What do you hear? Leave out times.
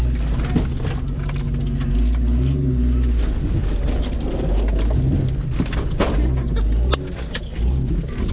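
Jeep Cherokee XJ engine running at low revs inside the cab while crawling an off-road course, its pitch rising and falling with the throttle. Scattered knocks and clunks run through it.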